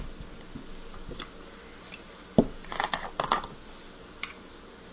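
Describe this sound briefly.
Scattered light clicks and taps from handling.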